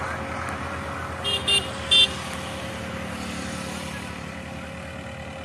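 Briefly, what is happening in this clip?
Farm tractor's diesel engine running steadily as it pulls a tillage implement across a field, swelling and fading in loudness as the tractor moves.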